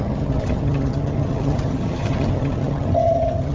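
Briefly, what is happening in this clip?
Heavy-goods-class motorhome driving, its engine and road noise making a steady low drone.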